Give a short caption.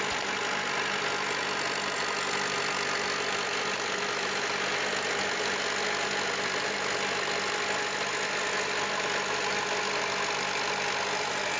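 Massey Ferguson 185 tractor's four-cylinder diesel engine running steadily under load as it drives a rotary tiller through a flooded rice paddy.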